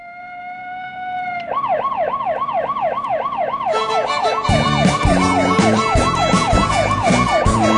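Police car siren: a rising wail that switches about one and a half seconds in to a fast yelp of about four sweeps a second, going back to a wail near the end. A band with a steady drum beat comes in under it about three and a half to four and a half seconds in.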